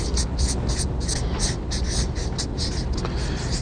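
Marker pen writing on flip-chart paper: a run of short, high scratchy strokes, about four a second, that stops near the end.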